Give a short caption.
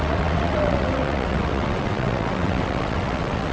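City street traffic noise: a steady low hum of engines.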